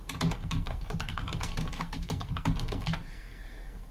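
Typing on a computer keyboard: a quick run of keystrokes that stops about three seconds in.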